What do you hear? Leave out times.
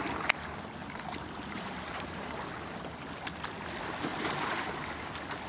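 Small lake waves lapping and washing against a stony shore: a steady wash of water with a few light splashes and clicks.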